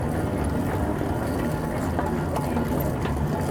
Bruxelles Airport (BRU), Belgium - on the carpets again
next day, coming back home, again with the trolley on the sliding carpets, same place, opposite direction (this time with the mic closer to the wheels)